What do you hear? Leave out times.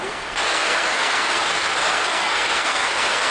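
Mountain stream rushing down a snowy gully.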